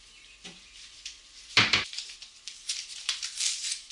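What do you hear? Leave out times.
Tea being made at a kitchen counter.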